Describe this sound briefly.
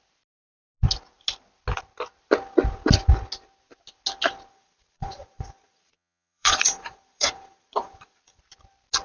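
Eating sounds of people chewing fried chicken feet: irregular wet mouth clicks and lip smacks.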